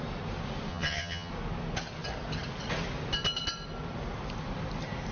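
Kitchenware clinking a few times over steady kitchen background noise, with two clinks about half a second in and about three seconds in that ring briefly like struck glass or metal.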